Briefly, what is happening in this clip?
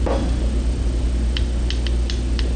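Scattered light clicks and knocks of a plastic spring clamp and a hot glue gun being handled on a wooden table.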